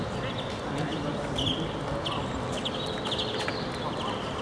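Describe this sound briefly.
Outdoor ambience: small birds chirping on and off over a low wind rumble on the microphone.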